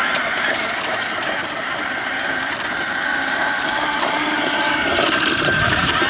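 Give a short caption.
Steady thin whine of the electric drive motor in a radio-controlled Pegaso 1086 scale truck model as it drives.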